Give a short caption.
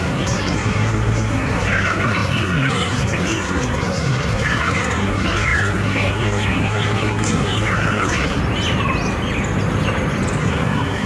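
Birds chirping on and off with short, scattered calls over a steady low hum of outdoor background noise.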